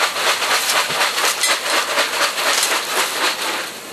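Cockle shells clattering together in a fast, steady rhythm of many knocks a second, stopping about three and a half seconds in.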